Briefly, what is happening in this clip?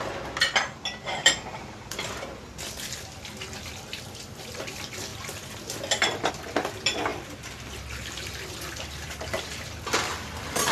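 Bowls being washed by hand under a running tap.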